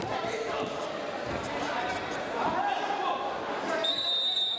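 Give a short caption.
Freestyle wrestling bout in a large echoing sports hall: background voices around the hall, scattered thuds of the wrestlers on the mat, and a few short, high-pitched tones at two different pitches.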